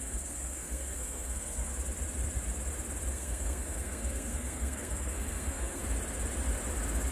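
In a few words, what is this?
crickets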